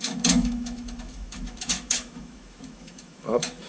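A washer and lock nut being fitted by hand onto a bolt on a moped's steel frame: several light metal clicks in the first half, with a low rumble of the frame being handled.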